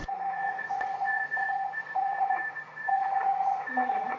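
Morse code tones beeping in an uneven pattern of short and long beeps, the dits and dahs of a radio amateur's CW signal.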